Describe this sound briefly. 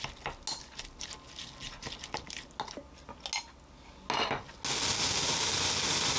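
Light clicks and taps of mixing seasoned sliced onion in a glass bowl.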